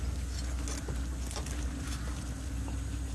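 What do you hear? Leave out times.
Wood fire crackling under a wire grill of roasting onions and garlic, with scattered sharp pops over a steady low hum.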